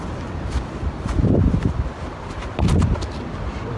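Muffled footsteps on grass from a short run-up, then a single sharp thud of a football struck hard by a foot about three seconds in.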